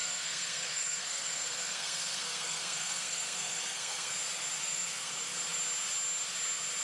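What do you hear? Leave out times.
Sikorsky VH-3D Sea King helicopter (Marine One) sitting on the ground with its turbine engines running: a steady rushing noise with a thin, high, unchanging whine.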